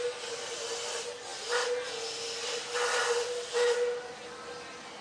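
Narrow-gauge steam train crossing a trestle bridge: a steady tone with irregular bursts of hissing as the carriages roll past, easing off near the end.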